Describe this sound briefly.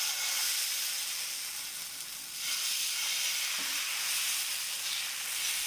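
Oil and dosa batter sizzling on a hot cast-iron dosa pan.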